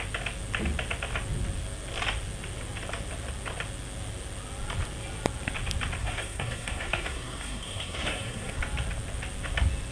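Computer keyboard keys clicking faintly in quick runs as a password is typed into two fields, with one sharper click about halfway.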